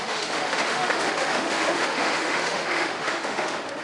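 Audience applauding: many hands clapping, swelling at once at the start and thinning out toward the end.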